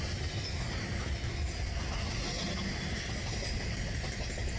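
Double-stack intermodal freight train's container-laden well cars rolling past, a steady heavy rumble of steel wheels on the rails.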